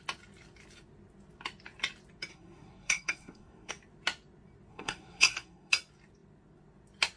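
Metal fork clinking and scraping against a ceramic bowl while stirring tuna salad, about fifteen sharp irregular clinks.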